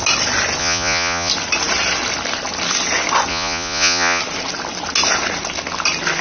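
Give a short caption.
Metal utensils clinking against an aluminium kadai and its lid, in scattered sharp taps.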